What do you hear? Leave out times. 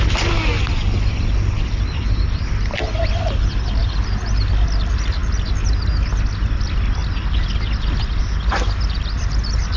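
Outdoor riverbank ambience: a low steady rumble with faint birds chirping, broken by a few sharp clicks from the baitcasting rod and reel being worked.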